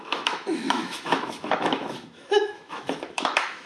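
Plastic crinkling and sharp clicks as a plastic drink pouch is handled and its spout cap is twisted and pulled open, with two short vocal sounds, about a second in and just past halfway.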